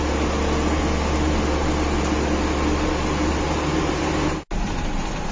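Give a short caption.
Mitsubishi bus engine running steadily under way, with road noise, heard from inside the passenger cabin.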